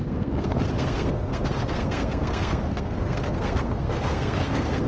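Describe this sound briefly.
Wind buffeting the microphone of a motorcycle riding up a gravel track, over a steady low rumble of the bike.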